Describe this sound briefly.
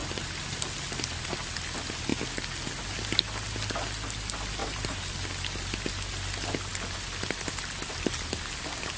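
Steady rainfall, with many separate drops ticking close by among the patter.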